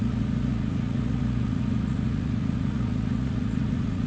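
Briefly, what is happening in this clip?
2003 Opel Corsa C petrol engine idling steadily, heard from inside the cabin as an even low hum.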